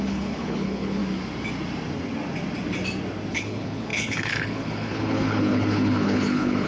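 Light clinks of tableware, a spoon or bowl knocking now and then, with a sharper clink about four seconds in, over a steady low hum of eatery background noise.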